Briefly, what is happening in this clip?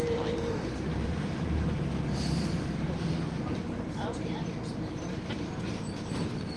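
Volvo B7RLE single-deck bus heard from inside the cabin, its inline-six diesel engine and drivetrain running steadily under way, with a whining engine note that rises and falls as it pulls away and changes gear.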